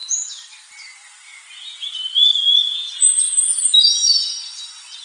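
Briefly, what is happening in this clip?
Songbirds singing and chirping.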